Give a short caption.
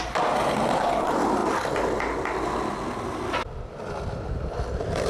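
Skateboard wheels rolling on concrete, with several sharp clacks of the board striking the ground.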